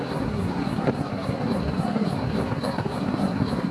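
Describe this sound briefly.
Helicopter in flight heard from on board: a steady engine-and-rotor drone with a fast, even beat pulsing through the hiss.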